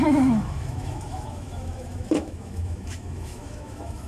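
Low, steady background noise with one sharp knock of a hard object a little past the middle and a fainter one soon after; a brief voice sounds at the very start.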